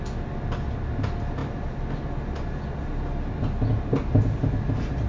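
Marker writing on a whiteboard: short, faint scratches and ticks spaced irregularly over a steady low room hum.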